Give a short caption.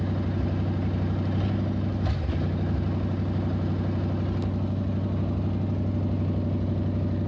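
Chrysler 360 (5.9 L) V8 idling high, around 2,000 rpm, and rough: the sign of a vacuum leak at the PCV valve.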